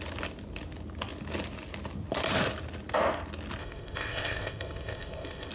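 Crinkling and handling noises made close to the microphone: faint clicks and crackles throughout, with two louder crinkling rustles about two and a half and three seconds in.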